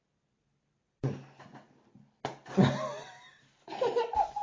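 Two sharp knocks about a second apart: a granadilla's hard shell being struck to crack it open. A few faint clicks follow the first knock, and laughter comes after the second.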